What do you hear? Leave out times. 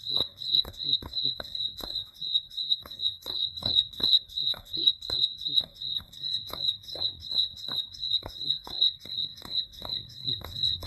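Caged ciblek sawah (a prinia) calling insistently.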